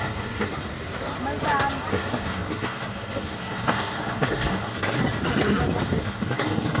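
Passenger express train running at speed, heard from an open doorway of a coach: a steady rumble with irregular clacks of the wheels over rail joints.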